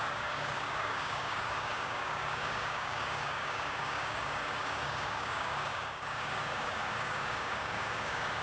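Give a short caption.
New Holland CR10.90 combine harvester on crawler tracks running steadily while cutting and threshing grain: a dense, unbroken machine noise.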